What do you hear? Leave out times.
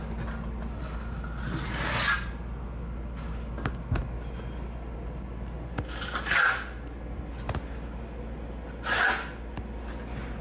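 Steel notched trowel scraping quick-set mortar across cement backer board as it is spread and combed into ridges.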